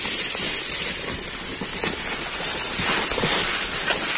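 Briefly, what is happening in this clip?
Footsteps of hikers on a muddy dirt trail through tall grass, irregular steps, over a steady high-pitched hiss.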